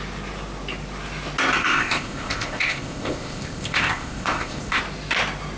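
Spoons and forks clinking against plates and bowls on a metal serving tray during a meal: a quick cluster of clinks a little over a second in, then single clinks about every half second.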